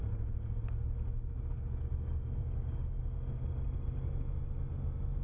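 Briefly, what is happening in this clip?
Inside the cab of a GMC pickup with a 305 V8 driving on a packed-snow road.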